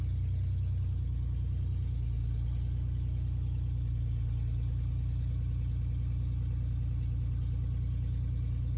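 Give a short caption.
1987 Ford Ranger's engine running at low speed while the truck reverses slowly, heard from inside the cab as a steady low hum.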